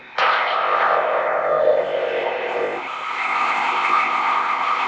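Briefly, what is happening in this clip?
Light rail train's horn sounding the grade-crossing signal.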